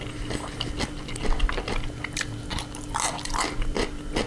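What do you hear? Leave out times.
Close-miked chewing of crunchy pickled vegetables, with many irregular crisp crunches and wet mouth clicks.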